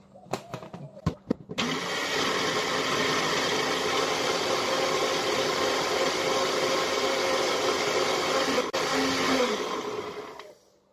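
NutriBullet personal blender running steadily for about eight seconds, grinding onion and garlic with a little water into a paste, then winding down. Before it starts, a few clicks and knocks as the blade cup is screwed on and set on the base.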